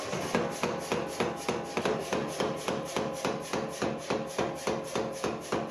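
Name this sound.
power hammer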